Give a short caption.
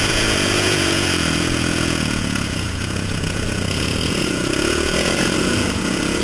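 Honda TRX450R quad's single-cylinder four-stroke engine running on a dirt trail, its pitch rising and falling over and over as the throttle is opened and closed.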